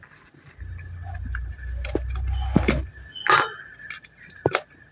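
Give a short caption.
Crisp, tawa-roasted masala papad snapped by hand into pieces: a dozen or so sharp, separate cracks at irregular intervals.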